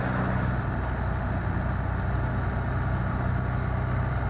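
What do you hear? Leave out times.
John Deere 330 combine harvester running steadily, its engine and machinery giving a constant hum.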